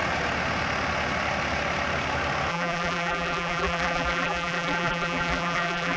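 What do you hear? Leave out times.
Tractor-driven wheat thresher running steadily: the tractor's diesel engine working under load as it turns the thresher by belt and pulley, mixed with the whir of the thresher drum.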